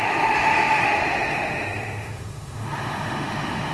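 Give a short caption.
A man's slow, deep yoga breathing.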